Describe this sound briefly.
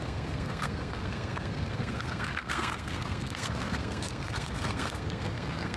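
Steady hiss and patter of light rain, with scattered clicks and a few knocks from cooking utensils at the pot.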